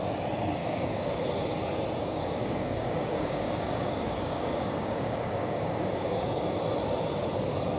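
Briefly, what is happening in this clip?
Jet airliner engines running on the apron: a loud, steady, even rush that holds throughout.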